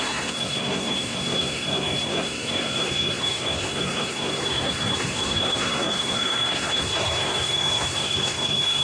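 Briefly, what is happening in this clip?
Cordless stick vacuum cleaner running steadily over a tiled floor, its motor giving a steady high whine over the rush of air.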